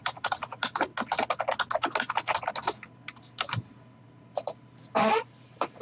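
Typing on a computer keyboard: a quick run of key clicks for about three seconds, then a few scattered clicks and one short, louder noise about five seconds in.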